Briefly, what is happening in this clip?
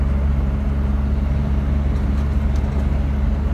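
Vehicle engine and road noise heard from inside the cab while driving, a steady low drone.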